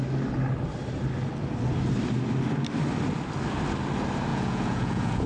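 1965 Ford Mustang's 289 cubic-inch four-barrel V8 running as the car drives past close by at low speed, a loud, steady engine note. Near the end there is some wind buffeting on the microphone.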